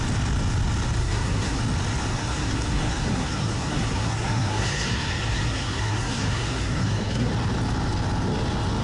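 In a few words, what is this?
motorcycle engine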